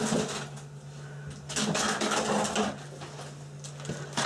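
Kitchen handling noises from vegetables being prepared by hand: two bursts of rustling and knocking, then a quick run of sharp clicks near the end, over a steady low hum.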